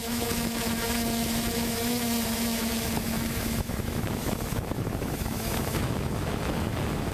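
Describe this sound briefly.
3DR Solo quadcopter's motors and propellers buzzing steadily in flight, heard from the camera it carries, with wind rushing over the microphone.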